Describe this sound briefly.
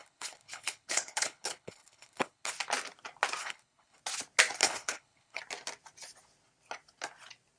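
A deck of stiff tarot cards shuffled overhand, hand to hand.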